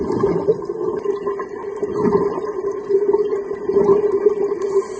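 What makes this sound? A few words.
scuba bubbles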